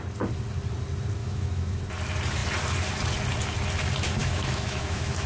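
Baby squid and onions sizzling in sauce in a nonstick frying pan, stirred with a spatula, over a steady low hum. Two short clicks come under half a second in, and the sizzle grows stronger a little over one and a half seconds in.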